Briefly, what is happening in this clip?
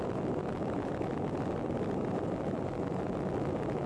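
Jet airliner's engines running steadily at low power as the plane taxis, heard from inside the passenger cabin as an even, unchanging noise with no spool-up.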